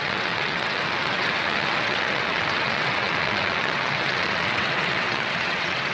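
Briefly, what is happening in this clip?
A whole moonfish frying in hot oil in a wok, sizzling steadily.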